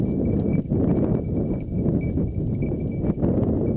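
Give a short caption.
Strong wind buffeting the GoPro HD Hero2's microphone, a loud low rumble that swells and eases, with footsteps rustling and crunching through dry brush.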